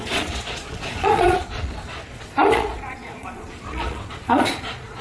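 A dog gives a short vocal sound about a second in while a puppy plays tug with a toy, between a woman's spoken commands.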